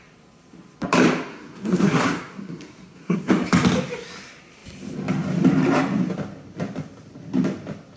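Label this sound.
golf ball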